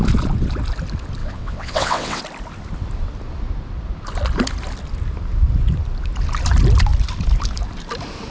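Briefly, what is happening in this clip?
Water splashing in several irregular bursts as a hooked smallmouth bass thrashes at the surface while being brought in on a fly line, over a low rumble on the microphone.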